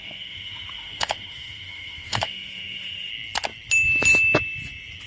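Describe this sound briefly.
A steady high-pitched night chorus of crickets and other insects.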